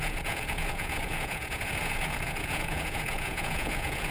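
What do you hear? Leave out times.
Steady road-speed drone of a Honda Gold Wing motorcycle towing a trailer, heard from a camera on the trailer: wind rush and road noise over the motorcycle's engine.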